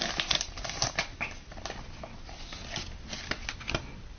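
Crinkling and crackling of a thin clear plastic wrapper as a stack of trading cards is worked out of it by hand, with small irregular rustles and clicks throughout.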